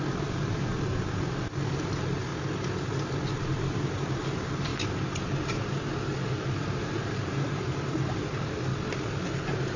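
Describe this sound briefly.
Steady low mechanical hum of a running motor, with a few light clicks.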